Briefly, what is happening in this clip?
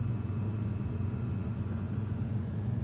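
Steady low machine hum with a few faint, thin steady tones above it, unchanging throughout.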